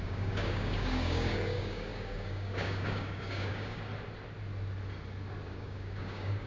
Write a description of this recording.
Dismantle the building, traffic sound, Binaural recordings, Sony PCM D100+ Soundman OKM II